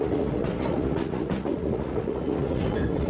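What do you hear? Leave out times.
Intercity express train running at speed, heard from inside a passenger coach: a steady rumble of the wheels on the rails with a continual rapid clatter over the rail joints.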